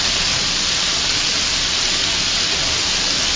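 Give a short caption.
Shrimp wrapped in thin-sliced pork belly sizzling steadily on a hot grill plate, an even hiss like light rain.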